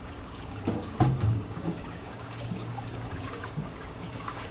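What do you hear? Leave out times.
Water sloshing and splashing in a stainless steel sink as hands stir and rinse thawed squid pieces in a metal bowl, with many short splashes and knocks along the way.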